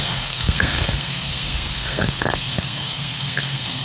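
Chopped vegetables (onion, tomato, peas, carrots) sautéing in oil in a non-stick pan, sizzling faintly and steadily, with a few short scrapes and taps of a spatula stirring them.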